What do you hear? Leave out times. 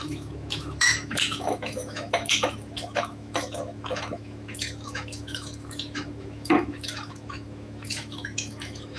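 Close-up chewing of a mouthful of rice and curry.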